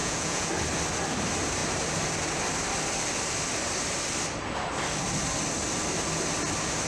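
Five-axis CNC router cutting a composite panel: a steady high hiss from the spinning cutter and the dust extraction around it. The hiss drops out briefly a little past halfway.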